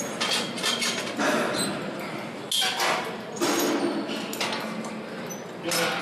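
Gym clatter: a series of sharp metallic clanks and knocks from weights and exercise machines, the loudest a little under three seconds in.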